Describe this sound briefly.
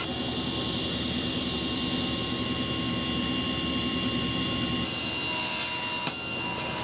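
Table saw running steadily, its blade crosscutting the ends of a glued-up panel of small wooden diamonds pushed through on a miter gauge jig.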